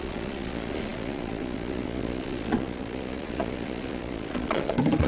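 Steady hum with a faint tone, with a few light clicks, then a quick run of sharp clicks and knocks near the end as tools and parts are handled at the open tail-light housing.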